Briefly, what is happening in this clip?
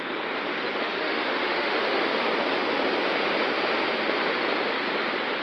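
Steady rush of airflow over a wing-mounted camera on an ASW 19 glider in flight.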